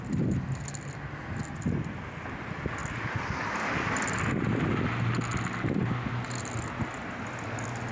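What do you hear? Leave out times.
Riding a bicycle along a city street in traffic: steady road noise and a low hum, with noise that swells and fades a few times as vehicles pass, and scattered short rattles and knocks.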